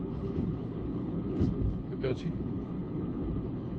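Steady road and engine rumble inside the cabin of a moving car.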